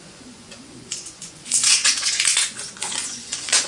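Crinkling and rustling of cosmetic packaging handled in bursts as a lip gloss is taken up, starting about a second in, with a sharp crackle near the end.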